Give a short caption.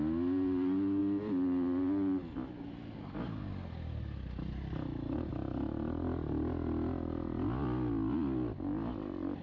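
Dirt bike engine running under load on a dirt trail, its pitch rising and falling again and again with throttle and gear changes.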